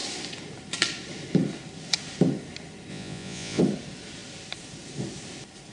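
Glue stick being rubbed over the back of a postcard lying on a tabletop: a string of short dull knocks with light rubbing between them, the loudest knock about three and a half seconds in.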